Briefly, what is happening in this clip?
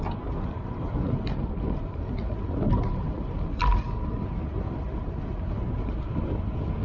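Steady wind and road rumble of a ride, broken by sharp knocks.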